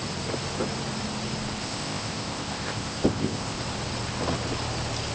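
Insects, crickets, drone steadily in a high thin band, with a few faint soft knocks and rustles from a wooden canoe being lifted off its stand. A brief, louder sound comes near the end.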